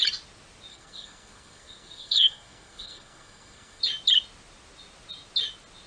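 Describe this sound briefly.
Budgerigars chirping: short, sharp, high chirps, singly and in quick pairs, about a dozen spread through.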